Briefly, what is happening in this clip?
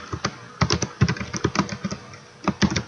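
Typing on a computer keyboard: irregular runs of quick keystrokes.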